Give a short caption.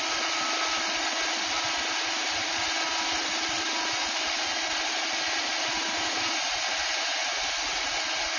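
Three-head CNC wood lathe's router spindles engraving patterns into turning wooden balusters: a steady machine hum under a loud, even hiss of cutting wood.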